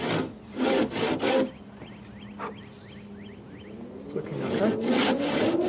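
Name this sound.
handsaw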